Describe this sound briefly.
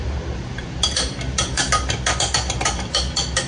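A spoon and glassware clinking on a kitchen counter while iced coffee is made. The clinks come singly and in small clusters.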